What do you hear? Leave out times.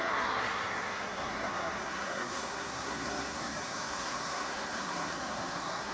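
Diesel locomotive engine running steadily with a low droning hum as the locomotive pulls away, slowly fading.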